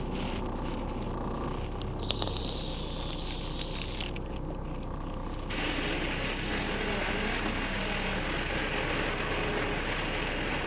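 Power drill turning a step drill bit to widen a hole in a car's sheet-steel tailgate from 6 mm toward 8 mm. A short high motor whine comes a couple of seconds in. From about halfway, a steady cutting noise runs with a whine that rises and falls as the bit bites.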